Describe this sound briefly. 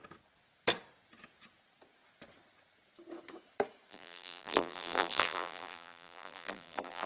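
Irregular plastic clicks and knocks with bursts of rustling as a radial engine air filter is worked by hand into the slot of a Ford Focus Mk3's plastic air filter housing.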